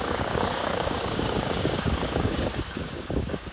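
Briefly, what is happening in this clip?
Light floatplane's propeller engine running at low power as it taxis in on the water, an uneven low putter.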